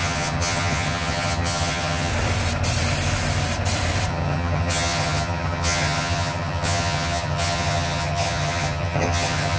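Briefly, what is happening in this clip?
Compressed air hissing steadily from an air hose nozzle worked over a finished wood carving, the hiss cutting out briefly now and then as the trigger is let go. A steady electric motor hum runs underneath.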